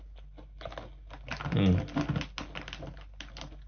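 Clear plastic snack bag crinkling in a run of short crackles as it is handled, with a brief 'mm' from a man about halfway through.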